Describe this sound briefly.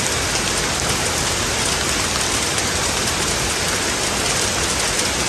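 Steady heavy rain falling and splashing on surfaces.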